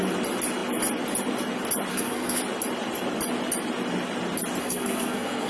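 Glass or metal bangles jingling in quick, light, irregular clinks as hands shape mashed-potato patties, over a steady background hiss.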